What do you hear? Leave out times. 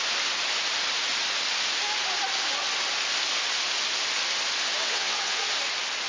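Steady rush of flowing water, even and unbroken, with faint voices now and then.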